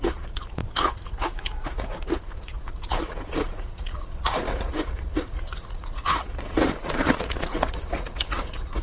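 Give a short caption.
A person biting and chewing hard, crunchy penne-shaped pasta pieces: many sharp, irregular crunches one after another.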